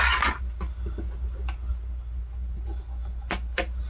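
Small plastic action-figure parts being handled: a brief plastic rustle at the start, then quiet, then two sharp plastic clicks near the end, about a third of a second apart, as a swappable hand is worked onto the figure.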